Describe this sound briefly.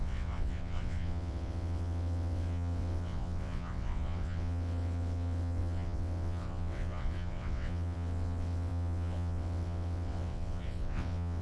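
Resilient Sounds Platinum 15-inch subwoofers playing a loud, deep bass line, heard from inside the vehicle's cabin. The car's panels and trim rattle and buzz along with the bass.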